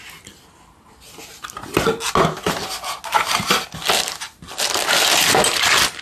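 A cardboard kit box being opened and its contents handled: a few light knocks and scrapes, then from about the middle the crinkling rustle of a clear plastic bag of parts being lifted out.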